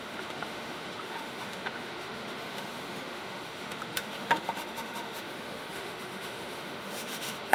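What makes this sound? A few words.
dish washing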